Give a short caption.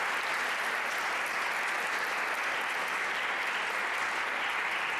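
Audience applauding steadily, starting suddenly.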